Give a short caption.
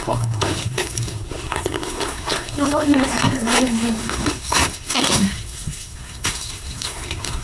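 Wet anthill-soil mud being worked by hand for a cooking stove: irregular wet slaps, pats and scrapes, with brief voices in the background.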